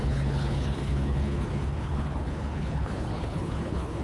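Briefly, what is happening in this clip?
Roadside traffic noise, with vehicles passing and a vehicle horn sounding.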